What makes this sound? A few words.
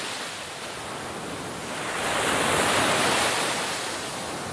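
ocean waves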